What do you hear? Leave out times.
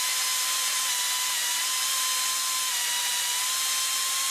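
Nitto Kohki BC-005 pneumatic burr cutter's air motor running, a high steady whine with hissing exhaust air, as its countersink deburrs drilled holes in a metal plate.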